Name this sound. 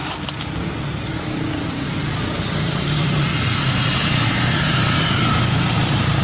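engine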